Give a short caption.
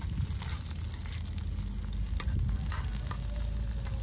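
Hot oil sizzling steadily in a cast-iron wok as lemongrass stalks and sliced red chillies fry in it, stirred with a metal ladle that knocks against the pan now and then.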